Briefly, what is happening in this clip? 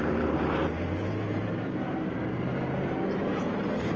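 V8 stock car engines running at speed around the track as several cars pass, engine pitch rising and falling as they go by.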